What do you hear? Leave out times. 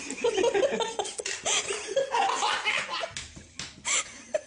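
Several men laughing hard and continuously in bursts.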